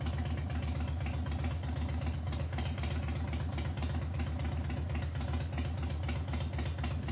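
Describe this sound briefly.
Harley-Davidson Heritage Softail's big-bore 1550 cc V-twin with 211 cams, idling steadily with a loud, even low pulse.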